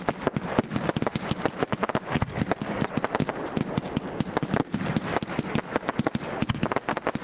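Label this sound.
fireworks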